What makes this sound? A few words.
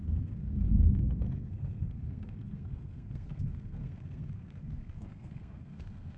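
thunder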